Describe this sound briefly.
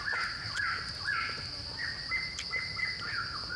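Forest ambience: a steady high insect drone, with a bird calling in long runs of quick repeated notes that pause briefly now and then.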